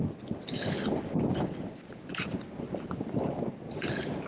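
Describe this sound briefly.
Wind buffeting the microphone in irregular gusts, with a few scattered short clicks.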